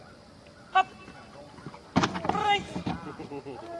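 A dog handler's short, sharp shouted command about a second in, then a louder, longer stretch of voice about two seconds in. This is the command that sends the dog off from heel.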